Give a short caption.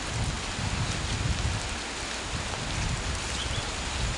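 Outdoor noise: a steady hiss with irregular low rumbling surges, as of wind buffeting the microphone.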